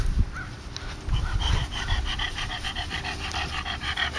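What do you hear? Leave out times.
Tosa Inu puppies panting fast and evenly.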